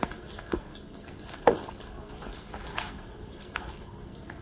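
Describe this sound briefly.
A spoon stirring mayonnaise-dressed tuna salad in a clear plastic bowl: soft wet squishing and scraping, with a few sharper knocks of the spoon against the bowl.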